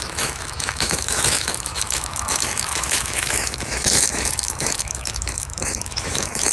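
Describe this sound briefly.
Stale gasoline that has turned to a varnish-like liquid burning in a small metal cup: a steady crackling hiss with many sharp ticks, under a low rumble of wind on the microphone.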